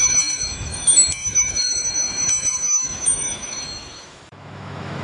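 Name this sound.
ATV engine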